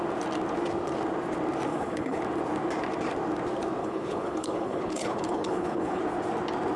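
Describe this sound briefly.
Scattered light clicks and taps from a screwdriver and metal pipe fittings as a clamp on a steel gas supply pipe is tightened, over a steady low hum.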